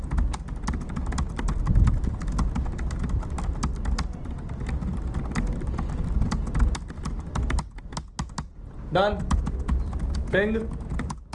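Computer keyboard typing: quick keystrokes for about eight seconds, then a few more after a short pause.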